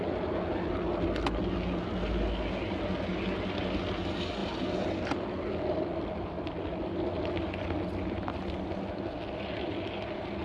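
Garden-railway model train running along its track: a steady mechanical hum from the running gear, with a few sharp clicks about one, five and eight seconds in.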